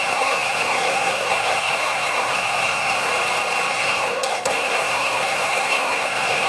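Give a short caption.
Anfim Haus electric coffee grinder running steadily as it grinds espresso beans into a portafilter, with a few brief clicks along the way.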